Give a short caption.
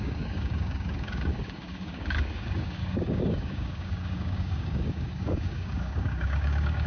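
Engine of a small tracked rice-hauling carrier working under load with a heavy cargo of paddy sacks.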